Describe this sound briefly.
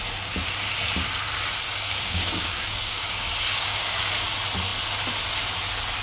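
Spiced chicken pieces sizzling steadily in a hot non-stick pan as a silicone spatula stirs the just-added sauces through them, with soft knocks of the spatula against the pan.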